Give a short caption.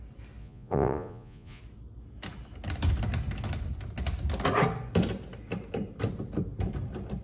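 Hard objects being handled and set down: a few separate sharp knocks.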